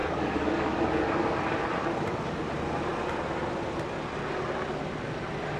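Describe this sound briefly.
Aircraft passing overhead: a loud, steady engine noise that fades slowly.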